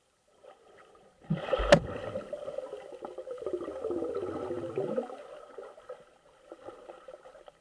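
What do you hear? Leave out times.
Muffled underwater sound through a waterproof camera housing: irregular gurgling and sloshing of water, with a few sharp knocks.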